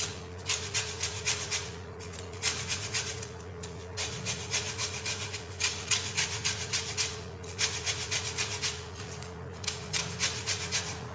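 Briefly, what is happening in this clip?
Lemon rind grated on a flat metal hand grater, rasping stroke after stroke in a steady rhythm as the zest is taken off.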